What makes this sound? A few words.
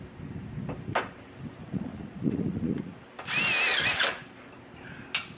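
drill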